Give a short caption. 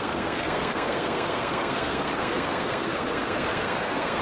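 Small headwater creek running fast over rocks and down little cascades: a steady, even rush of splashing water close by.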